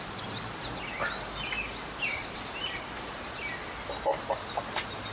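Small birds chirping in the background, a string of short high calls, with a sharp clack about four seconds in and a few lighter clicks after it.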